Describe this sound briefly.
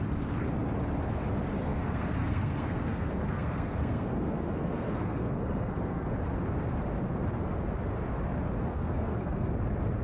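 Loud, steady wind rush on the microphone over the Honda Supra GTR 150's single-cylinder engine running at high speed in sixth gear, the bike slowing from about 118 to about 92 km/h.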